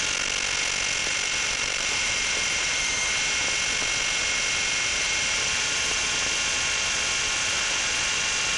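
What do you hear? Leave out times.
Radio-controlled helicopter in flight, heard from its onboard camera: a steady high whine from its motor and rotors, with several pitches at once over a constant rush of air.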